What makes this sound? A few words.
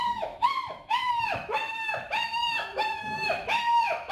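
puppy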